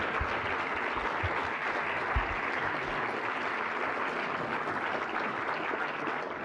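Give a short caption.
A large audience applauding, a long, steady round of clapping.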